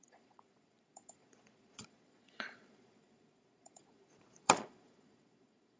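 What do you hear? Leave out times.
Scattered faint clicks and keystrokes from a computer mouse and keyboard while a spreadsheet formula is entered.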